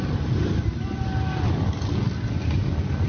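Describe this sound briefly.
Engines of a long procession of motorcycles, mostly cruisers, rumbling past in a continuous dense drone.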